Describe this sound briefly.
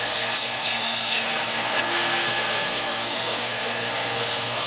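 Dog grooming dryer running steadily: a continuous rush of blown air with a constant high whine.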